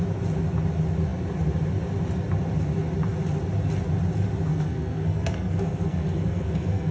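Steady low mechanical hum, with a few light clicks as a wooden spatula stirs sauce in a nonstick pan.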